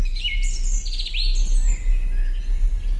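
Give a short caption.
Several birds chirping and singing continuously in quick, overlapping high notes and short downward sweeps, over a steady low electrical hum.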